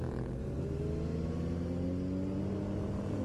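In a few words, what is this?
motorcycle engine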